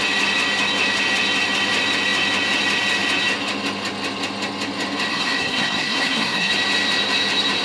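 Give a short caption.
Bandsaw running steadily with a whine while a piece of buffalo horn is fed slowly through the blade.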